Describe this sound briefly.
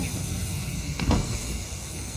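Steady hiss of steam escaping from a narrow-gauge steam locomotive standing in steam, over a low rumble.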